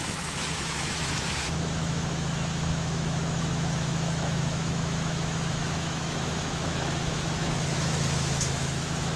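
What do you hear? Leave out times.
A boat's motor running steadily, a constant low hum under a wash of water and air noise.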